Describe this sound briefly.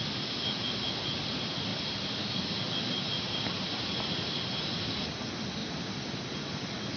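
Night insects trilling in a steady chorus, with an even pulsing chirp, over a constant rushing noise.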